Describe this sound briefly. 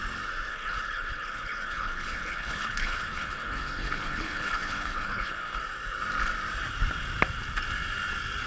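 Single-cylinder motorcycle engine riding on a dirt track, its pitch climbing again and again as it accelerates and falling away between. Steady wind noise on the microphone runs underneath, with an occasional sharp knock from bumps.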